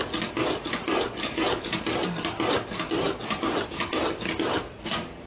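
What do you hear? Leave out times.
Hand-pressed plunger food chopper chopping carrots in its plastic bowl.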